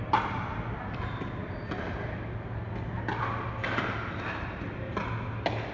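Pickleball paddles striking the hard plastic ball in a rally: a string of about seven sharp hollow pops, roughly one every half second to second, each with a short echo, over a steady low hum.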